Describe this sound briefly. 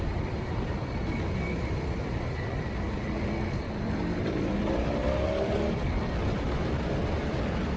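Wind rushing over the microphone of a camera mounted low on a Harley-Davidson Heritage riding at road speed, with the V-twin engine running underneath.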